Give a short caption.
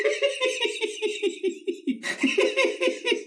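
A burst of crowd shouting cuts off abruptly.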